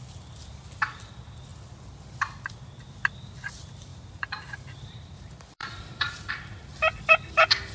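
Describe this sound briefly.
Turkey yelping.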